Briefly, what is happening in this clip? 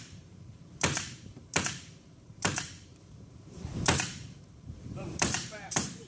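Pneumatic brad and staple gun firing inch-and-a-quarter staples into wooden beehive frames, about fourteen sharp snapping shots, often two in quick succession, each with a short hiss of air.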